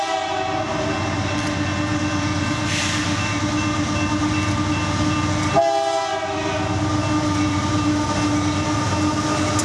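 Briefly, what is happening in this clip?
Freight train horns sounding for grade crossings, over the low rumble of approaching diesel locomotives. A GE locomotive leading an intermodal stack train blows three separate blasts. After a cut, a CSX GE locomotive leading a train of empty open-top hoppers blows two long blasts and a short one, its engine rumble growing as it nears.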